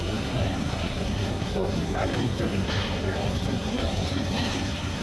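Girolle mushrooms sizzling as they sauté in a stainless steel pan, over a steady low hum and distant voices.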